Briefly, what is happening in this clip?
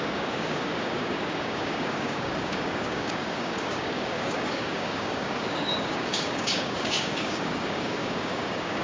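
Steady rush of the Bhote Koshi's whitewater rapids in the gorge below, an even roar with no pitch.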